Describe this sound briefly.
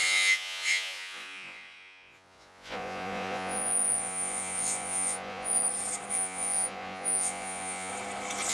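An angle grinder cutting steel in three separate bursts, each trailing off as the disc spins down.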